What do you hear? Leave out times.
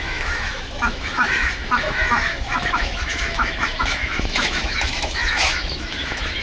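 Many captive farmyard birds calling at once, a busy stream of short, overlapping calls.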